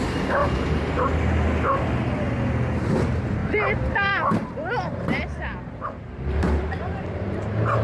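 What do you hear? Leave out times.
A dog barking repeatedly.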